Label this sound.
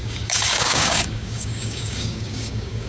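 tile grouting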